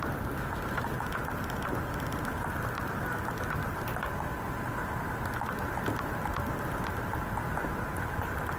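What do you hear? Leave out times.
22-day-old Maltese puppies moving about on a quilted pet pad.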